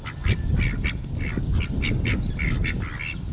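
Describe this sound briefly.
A wood fire crackling with scattered sharp pops over a steady low rumble.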